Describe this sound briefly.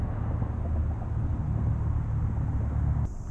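Steady low rumble of wind and water on the microphone of a camera riding on the nose of a paddleboard gliding over calm water.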